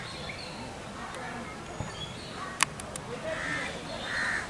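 A bird calling three times, under a second apart, in the second half; a single sharp click about halfway through and a few faint chirps near the start.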